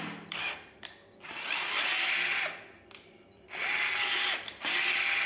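Flipkart SmartBuy 12 V cordless drill driving a large screw into a wooden board, the motor running in several short trigger bursts that start and stop.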